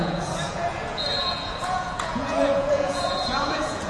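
Indistinct talking of several people, echoing in a large gym hall, with scattered thuds and two short, high, steady tones.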